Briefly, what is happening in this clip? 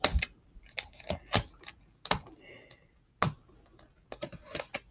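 Plastic toy packaging handled and opened by hand.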